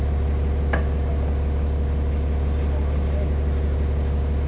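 Engine idling steadily, with a single sharp metallic clink about a second in.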